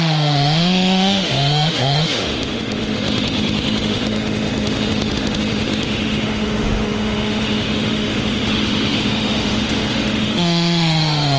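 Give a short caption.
Husqvarna T540i XP battery-powered top-handle chainsaw running and cutting wood.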